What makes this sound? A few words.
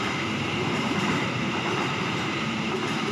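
train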